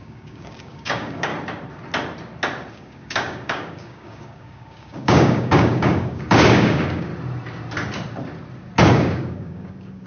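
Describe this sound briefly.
Steel driver's door of a 1965 VW Beetle being swung shut again and again, clunking against the body.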